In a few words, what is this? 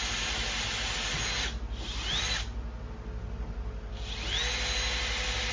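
power drill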